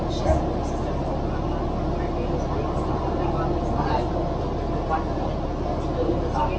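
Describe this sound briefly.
City transit bus idling with a steady low engine rumble while stopped at a red light.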